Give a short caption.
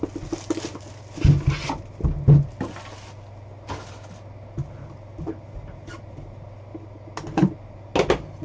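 Hands unwrapping and opening a sealed cardboard trading-card hobby box.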